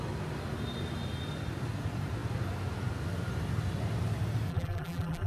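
Busy city street traffic: a steady low rumble of passing engines.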